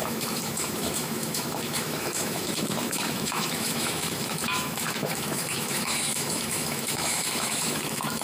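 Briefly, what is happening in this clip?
A terrier mix dog eating canned wet food mixed with kibble from a glass dish: quiet, irregular mushy chewing and biting with scattered sharp clicks, over a steady low hum.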